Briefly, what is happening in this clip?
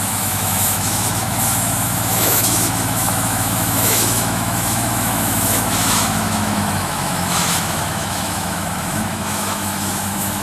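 Kubota L4508 tractor's diesel engine running steadily under load as it pulls a loaded trolley through deep mud.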